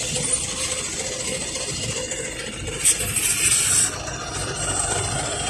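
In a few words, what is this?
bus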